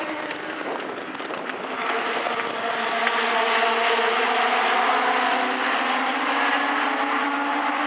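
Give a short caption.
A pack of Legends race cars, powered by Yamaha four-cylinder motorcycle engines, running hard as they pass in a group.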